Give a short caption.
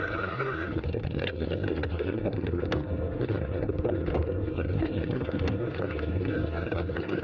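Mountain bike riding fast down a dirt singletrack, heard from a bike- or rider-mounted camera: steady rumble of tyres on dirt and rushing air, with frequent rattles and knocks from the bike hitting bumps and roots.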